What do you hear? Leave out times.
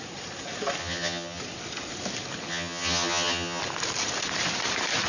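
Dry leaf litter rustling and crackling in irregular bursts.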